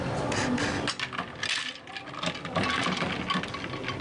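Quick run of light clinks and clicks of glassware: glasses, bottles and ice cubes being handled on a table.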